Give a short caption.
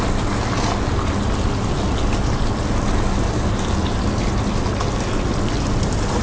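Thick cream-based gravy simmering and bubbling steadily in a kadai, sloshing as a steel spoon stirs it and spoons it over a whole chicken.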